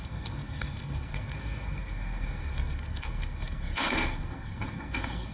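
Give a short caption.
Handling noise: light clicks, taps and rustles as a leather pouch and small items are handled.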